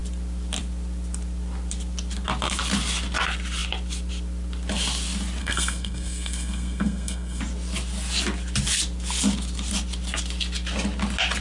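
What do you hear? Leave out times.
A sheet of paper being folded and creased by hand: soft, irregular rustles and sliding strokes, broken by a few sharper crisp clicks as the creases are pressed down.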